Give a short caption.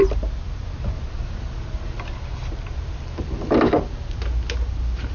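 Fluid being drawn out of a car's power steering reservoir through a thin tube.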